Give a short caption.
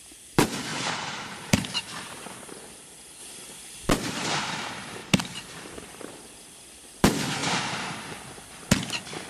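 A 500-gram nine-shot fireworks tube rack firing its aerial shells one at a time.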